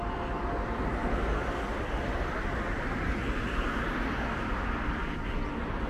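Street traffic noise: a vehicle passing, swelling and fading around the middle.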